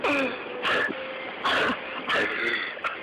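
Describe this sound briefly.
A man laughing and gasping in about six short, breathy bursts over a steady hiss.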